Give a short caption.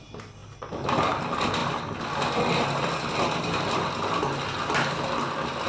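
Manual plastic vegetable chopper worked fast by hand, its blades whirring and rattling as they chop onions into a loud, continuous clatter.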